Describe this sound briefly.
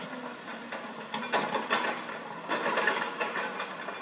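Hyundai 220 excavator working: diesel engine and hydraulics running steadily.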